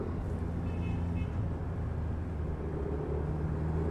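Yamaha NMAX scooter's single-cylinder engine running steadily under way, with road noise.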